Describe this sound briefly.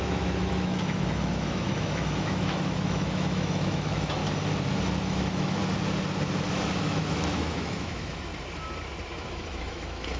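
Manitowoc 4600 dragline's engine running steadily under load while the bucket works in rock.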